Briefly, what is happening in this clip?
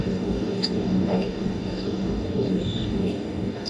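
Close-miked chewing mouth sounds: a few small wet clicks and short squeaks scattered over a steady low hum.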